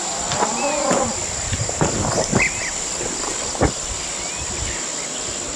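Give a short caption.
Steady high-pitched drone of insects, with scattered footsteps on a gravel path.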